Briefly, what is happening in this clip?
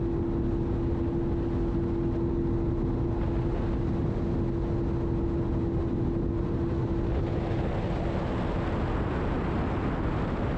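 Sea-Doo RXT-X personal watercraft running under way, a steady engine drone mixed with wind on the microphone and the rush of water.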